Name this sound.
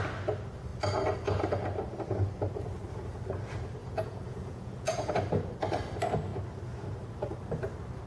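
bearing puller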